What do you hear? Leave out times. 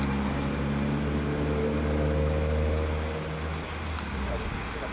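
An engine running with a low rumble.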